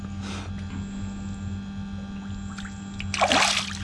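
A bream released over the side of a boat hits the water with a short splash about three and a half seconds in, over a steady low electrical hum.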